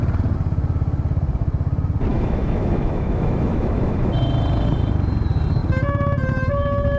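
Royal Enfield Hunter 350's single-cylinder engine running at road speed, with vehicle horns sounding from about halfway: several long held tones that change pitch a few times.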